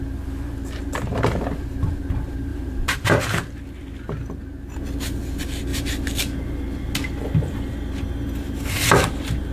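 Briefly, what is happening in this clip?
Kitchen knife cutting apples and an Asian pear on a wooden cutting board: scattered knocks of the blade against the board, two of them louder.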